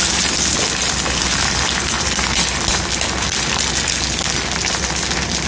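An egg frying in hot oil on a non-stick tawa, sizzling steadily with small crackling pops.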